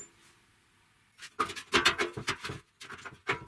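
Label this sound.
angle grinder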